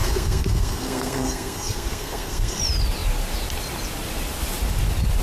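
A flying insect buzzing briefly near the microphone, over steady wind rumble on the mic, with a few short high bird chirps about halfway through.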